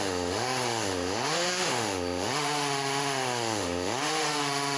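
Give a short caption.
Echo CS-4510 two-stroke chainsaw revving and cutting through a log, its engine pitch rising and falling over and over as the throttle is worked in the cut.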